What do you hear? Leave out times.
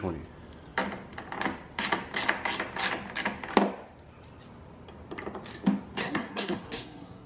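A ratcheting driver clicking in two quick runs as it backs out the T20 Torx screws that hold the xenon ballast to a BMW E90 headlight housing.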